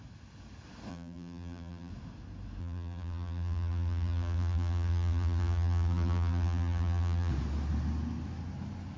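A vehicle driving through a flooded ford: its engine hums under the splash and rush of water. It builds to loudest about five and a half seconds in, then fades.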